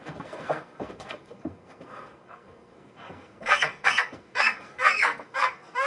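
Plush dog toy squeezed in a dog's jaws, squeaking about six times in quick succession from a little past halfway. Before that, scuffling and rustling on a dog bed.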